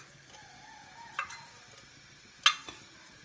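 Short metallic clinks and knocks of a steel oil container and its wire handle being handled and set down by the stove. The clinks are spread out over the few seconds: a light one at the start, one about a second in, the loudest just under two and a half seconds in, and a quick pair near the end.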